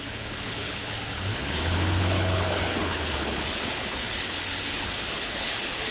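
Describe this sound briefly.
Steam locomotive No.70000 'Britannia', a BR Standard Class 7 Pacific, approaching slowly.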